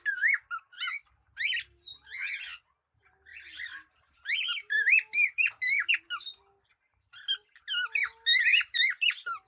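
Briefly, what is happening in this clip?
Male cockatiel singing.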